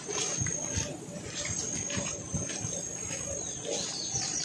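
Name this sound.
footsteps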